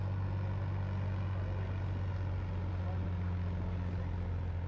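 Tractor engine running loudly at a steady, unchanging speed, a deep constant hum with mechanical noise over it.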